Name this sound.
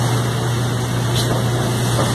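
hum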